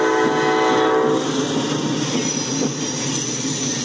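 Diesel freight locomotive's air horn sounding a steady chord that cuts off about one and a half seconds in. The engine and wheels then rumble past close by.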